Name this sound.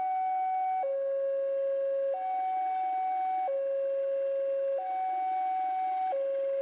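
crossing alarm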